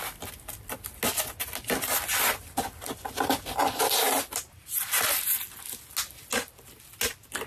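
Packaging being torn and pulled off a graded comic book slab: intermittent soft tearing and rustling, with a few sharp clicks in the last two seconds.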